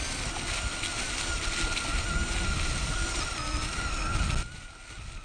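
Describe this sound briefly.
Electric off-road vehicle's motor, wired in Y (wye), whining at a steady pitch while riding over a dirt trail, with a low rumble and wind noise.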